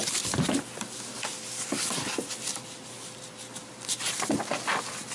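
Paper booklet pages rustling as they are handled and turned, with faint scattered crinkles and taps.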